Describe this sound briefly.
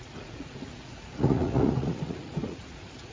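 Heavy rain falling steadily during a thunderstorm.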